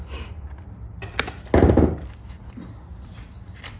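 A thin wooden stem of a dried lotus pod being cut with hand snips: a small click, then a sharp crack a little under two seconds in as the stem gives.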